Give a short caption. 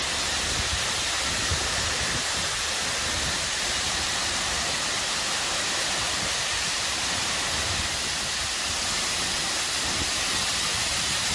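The Acquafraggia waterfalls' steady rush of falling water and spray, with a low uneven rumble beneath.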